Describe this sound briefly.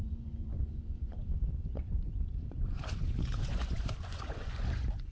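Wind buffeting the microphone in a heavy low rumble.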